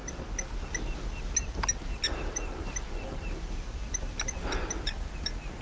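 Birds calling: short high chirps repeated irregularly, over a steady low rumble.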